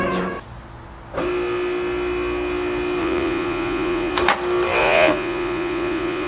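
Electric pressure washer motor running with a steady hum, broken by two short sharp noises a little past halfway.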